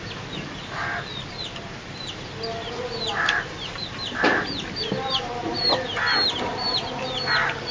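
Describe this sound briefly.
Birds calling throughout: many quick, high chirps that slide downward, often in short runs, with lower clucking calls in between.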